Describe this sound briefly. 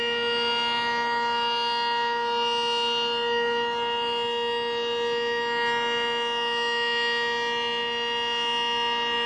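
Sentry 15V2T two-tone outdoor warning siren sounding a steady, unchanging tone, its pitch holding level throughout.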